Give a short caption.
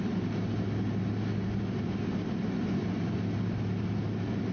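Cabin noise inside a Boeing 767-300 airliner taxiing on the ground. The jet engines at low taxi power give a constant hum with a steady low drone, unchanging throughout.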